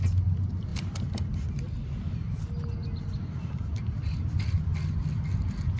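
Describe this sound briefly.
Fishing reel ticking in a rapid, even run of clicks as a hooked bass is played, over a steady low hum.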